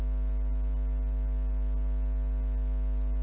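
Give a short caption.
Steady, low electrical mains hum with no change and no other sound.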